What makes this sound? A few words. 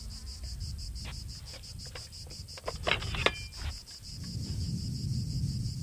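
insects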